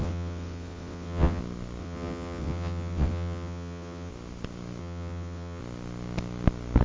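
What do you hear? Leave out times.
Racing quadcopter with Emax RS2205 2500 kV motors in flight, heard through its onboard camera's microphone.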